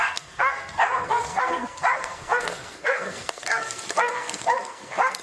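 A dog barking in a quick, steady run, about two short yelping barks a second.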